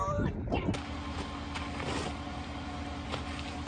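Brief voices in the first second, then a car engine running with a steady low rumble and a steady hum.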